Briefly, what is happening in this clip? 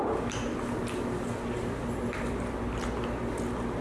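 Close-miked eating and drinking sounds: a person sipping water from a glass and chewing macarons, with soft wet mouth clicks over a steady low hum.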